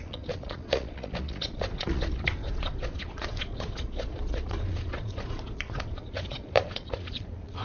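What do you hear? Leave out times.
A person eating close to the microphone: steady chewing with many small crunchy bites and clicks, and a few louder crunches, while rice and curry are mixed by hand.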